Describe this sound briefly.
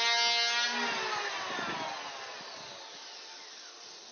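Corded handheld power tool working the wooden window trim in three runs. Each run starts suddenly and holds a steady whine whose pitch wavers as the tool bears on the wood. The first two wind down with falling pitch before the tool starts again.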